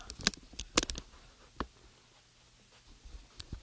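Handling noise from a camera being moved and set down: a few scattered knocks and rustles, the sharpest about a second in and a small cluster near the end.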